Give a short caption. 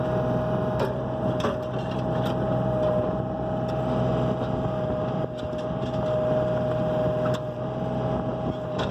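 Mini excavator engine running under load with a steady high hydraulic whine, heard from the operator's seat, while an I-beam hung by a chain from the bucket is dragged over dirt. Scattered clinks and scrapes come from the chain and beam.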